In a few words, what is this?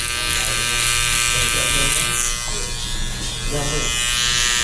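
beard trimmer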